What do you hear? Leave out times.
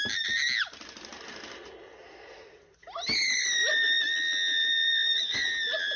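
A child screaming in two long, high, sustained yells, with a quieter noisy stretch between them, and a few knocks on a cardboard toy crate.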